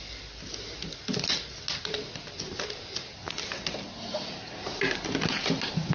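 Light clicks and taps of a plastic SodaStream bottle being handled, with a sharp click about one and a half seconds in. Near the end comes a denser run of clicks and scraping as its green screw cap is put on.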